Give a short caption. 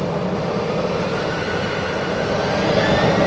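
Jet engines spooling up.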